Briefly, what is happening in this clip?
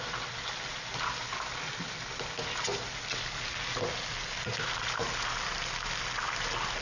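Mud crab pieces sizzling in sauce in a wok over a gas flame, while a metal spoon stirs them, scraping and clicking against the pan at irregular moments.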